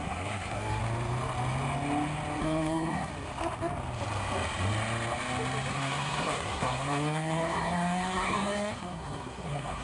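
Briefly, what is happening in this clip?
Rally car engine revving hard, its pitch climbing and falling again and again as the car is driven flat out around a loose gravel stage.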